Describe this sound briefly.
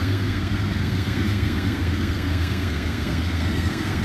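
Freight cars of a manifest train rolling past with a steady, loud rumble of wheels on rail.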